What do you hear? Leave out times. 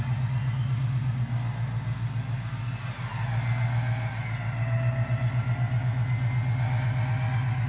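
Nissan Patrol Y62's V8 engine running steadily under load as it drags itself and the caravan out of a bog hole.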